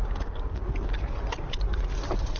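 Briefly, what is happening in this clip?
Close-miked eating of roasted beef bone marrow: a metal spoon scraping against the bone, and wet mouth clicks and smacks as the marrow is eaten, in many quick irregular ticks over a steady low rumble.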